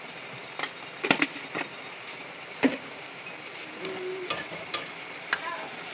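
Metal spoon and spatula clinking and knocking against a steel wok in irregular single strikes while cooking, over a steady low hiss from the gas stove and frying pan.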